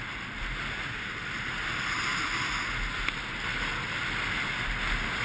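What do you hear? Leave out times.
Wind rushing over an action camera's microphone during a fast downhill ski run, mixed with the steady scrape of skis on packed snow.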